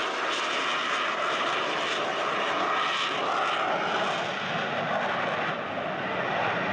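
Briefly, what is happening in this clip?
Aermacchi MB-339 jet trainer with its single Rolls-Royce Viper turbojet flying low aerobatics, a steady loud jet noise.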